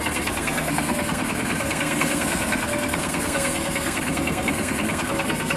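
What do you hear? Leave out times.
Small fishing boat's engine running steadily with a fast, even knocking beat.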